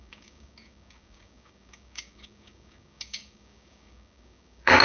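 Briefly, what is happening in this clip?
An industrial sewing machine hand wheel and a screwdriver being handled while the wheel is fitted: light clicks.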